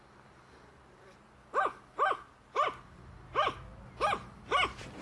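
A Yorkshire Terrier barks in play: six short barks come in quick succession, about half a second apart, starting about one and a half seconds in.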